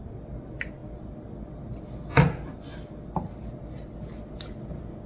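Wooden spoon knocking and scraping against a tray while spreading thick seasoning paste onto perilla leaves: a few separate soft knocks, the loudest about two and a half seconds in, with fainter ticks after.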